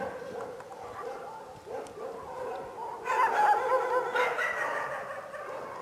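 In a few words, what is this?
dog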